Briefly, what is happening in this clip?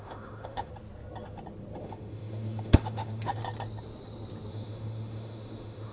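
Light ticks and clicks in a loose string.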